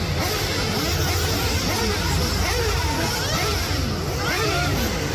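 Several 1/8-scale nitro RC buggies with small two-stroke glow-fuel engines racing together, each engine's buzz rising and falling in pitch as it throttles up on the straights and backs off for jumps and turns.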